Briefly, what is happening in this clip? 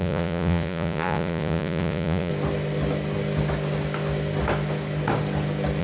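Candy EcoMix front-loading washing machine's drum motor humming steadily as the drum tumbles sudsy wash, with scattered splashes and soft knocks of the wet laundry falling inside.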